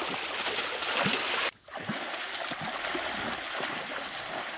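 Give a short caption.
Water splashing and churning as people thrash and swim in a small pool.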